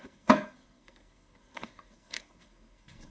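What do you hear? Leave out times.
Sharp, irregular clicks and knocks of a wrench and metal and plastic engine parts as a bolt on the engine is worked loose by hand.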